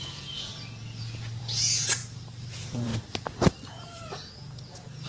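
Nursing newborn kittens giving a few faint, short squeaks, with a rustle and a couple of sharp clicks over a low steady hum.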